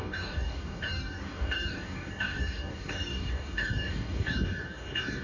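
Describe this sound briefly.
Amtrak ACS-64 electric locomotive sounding its horn.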